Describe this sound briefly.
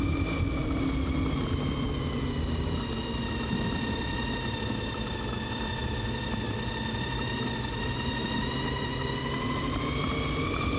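CYC X1 Pro Gen 3 mid-drive electric motor whining under load as the ebike climbs a steep hill.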